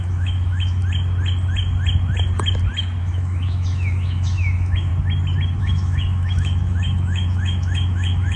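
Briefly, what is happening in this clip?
Outdoor ambience of chirping.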